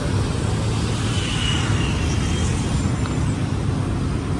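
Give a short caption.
Loud, steady street traffic noise with a vehicle engine rising in pitch as it speeds up. It cuts off suddenly to a quieter background of scattered clicks, knocks and a few short squeaks.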